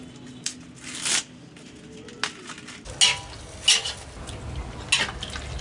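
A series of sharp snaps and cracks, about seven over six seconds, with quieter rustling handling between them and a low rumble from about halfway through.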